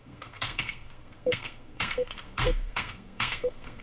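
Computer keyboard being typed on: a string of separate keystroke clicks at an uneven pace.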